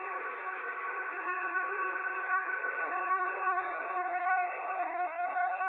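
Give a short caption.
Shortwave receiver audio on the 12-metre band: several FT8 digital-mode signals heard at once as steady tones that step slightly in pitch, over band hiss.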